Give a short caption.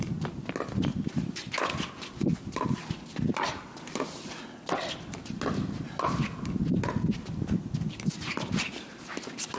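Pickleball rally.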